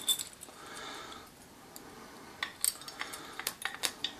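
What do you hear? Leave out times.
Light metallic clinks and taps as the old big-end needle roller bearing and thrust washers are lifted off the crankpin and handled.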